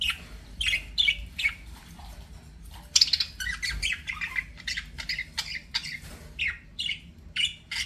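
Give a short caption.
Budgerigars chirping and chattering in a rapid, irregular run of short high calls.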